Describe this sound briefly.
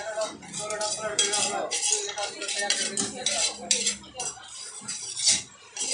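A flat metal blade scraping thick set curd off a terracotta dish into a steel pot: repeated scrapes, with knocks and clinks against the dish and the pot.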